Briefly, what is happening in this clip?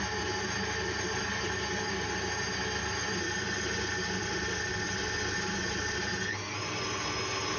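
KitchenAid stand mixer's motor running steadily with its wire whisk beating batter in a stainless steel bowl.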